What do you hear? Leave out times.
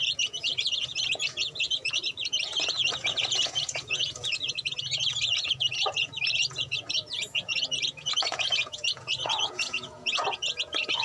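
A brood of chicks peeping continuously in high, rapid chirps, with scattered sharp taps of beaks pecking at feed in a plastic tray.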